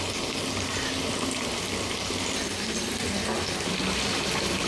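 Masala-coated fish pieces deep-frying in hot oil in a karahi: a steady sizzle with small crackles.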